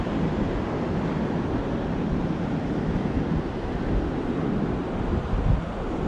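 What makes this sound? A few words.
surf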